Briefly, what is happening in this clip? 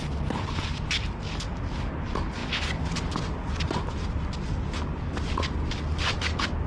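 Tennis rally on a clay court.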